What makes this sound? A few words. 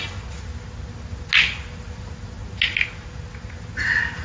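snooker balls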